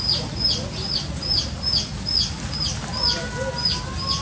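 High, short chirps, each falling in pitch, repeated evenly about three to four times a second.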